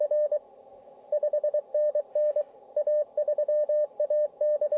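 Morse code (CW) sidetone from an amateur-radio transceiver, a single tone of about 600 Hz keyed in dots and dashes as the contest logger sends the station's call sign, JH1PRT/1, and contest exchange number. There is a short break in the keying about a second in.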